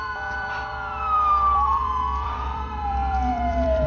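Police sirens wailing: one slowly falls in pitch for about three seconds, then sweeps back up near the end, while a second rises briefly in the middle. Beneath them run several steady held tones and a low hum.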